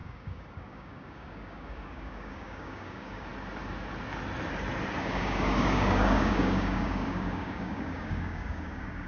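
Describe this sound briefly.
1987 VW Fox's 1.6 carburetted four-cylinder with automatic gearbox, driving.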